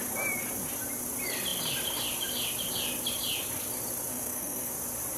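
Steady high-pitched insect chorus, with a bird giving a couple of short whistles and then a quick run of about seven repeated chirps for roughly two seconds.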